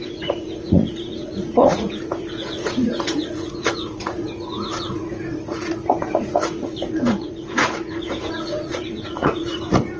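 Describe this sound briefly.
Chickens clucking and chicks peeping, with sharp knocks now and then.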